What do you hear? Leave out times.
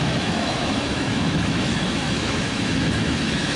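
Freight train of tank cars rolling past: a steady, loud rumble of steel wheels on rail, with faint thin high steady tones above it.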